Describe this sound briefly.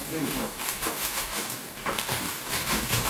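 People talking quietly.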